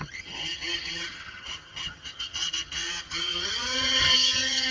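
Radio-controlled truck's motor revving in short blips, its pitch rising and falling, then held steadily at high revs and getting louder as the truck runs down the snowy road.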